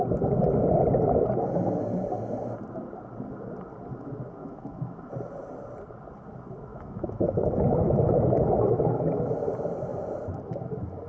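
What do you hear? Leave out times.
Scuba diver's regulator breathing underwater.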